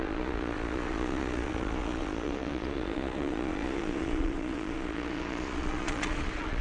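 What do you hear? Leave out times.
Boeing 777-300ER's twin GE90-115B turbofan engines running loud and steady in reverse thrust during the landing rollout, a constant hum over a low rumble.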